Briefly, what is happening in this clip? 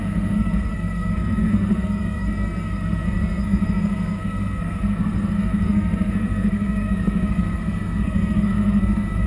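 Bell 206 JetRanger helicopter heard from inside the cabin in cruise flight: a loud, steady rotor and turboshaft engine drone with a thin, steady high whine over it.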